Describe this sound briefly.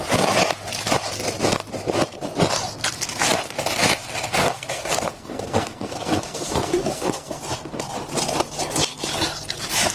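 Soft freezer frost being bitten and chewed close to the microphone: a dense, continuous run of crisp crunches and crackles.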